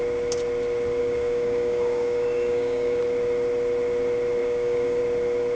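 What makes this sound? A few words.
incubator fan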